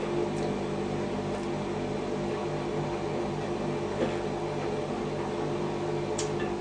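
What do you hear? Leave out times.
Steady mechanical hum from a household appliance, holding several tones, with a few faint clicks now and then.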